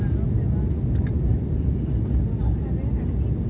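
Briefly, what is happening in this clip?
Steady cabin noise of an Embraer 190 airliner on approach: a loud, even low roar from its two GE CF34 turbofan engines and the airflow, heard from inside the cabin.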